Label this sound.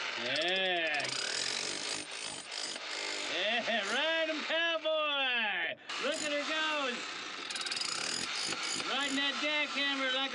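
jackhammer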